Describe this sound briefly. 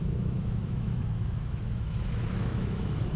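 Steady low rumble of a motorcycle on the move: engine and wind on the rider's microphone, with road traffic around.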